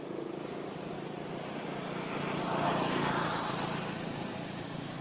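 Outdoor traffic background with a vehicle passing by, swelling to its loudest about three seconds in and then fading away.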